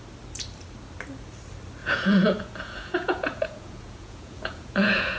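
Two short murmured vocal sounds from a person, about two seconds in and again near the end, with a few soft clicks between them.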